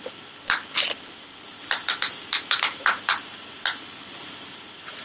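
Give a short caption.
Toothless dragon wind-up toy being wound by hand: sharp clicks from its winding mechanism, some single and some in quick runs of five or six. The clicking means the toy is taking more wind-up, not that it is breaking.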